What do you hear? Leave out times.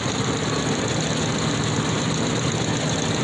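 Combine harvester running steadily while it cuts rice, a constant dense engine and machinery noise with a steady high hiss over it.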